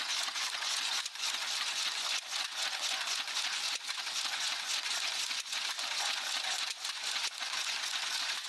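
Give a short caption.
Antique hit-and-miss stationary gasoline engines running, a steady mechanical clatter with no pause across the whole stretch.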